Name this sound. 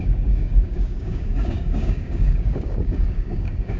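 freight train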